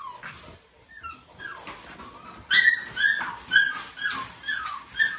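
A dog whining over and over: short, high whines, each falling in pitch, about two a second, growing louder about halfway through.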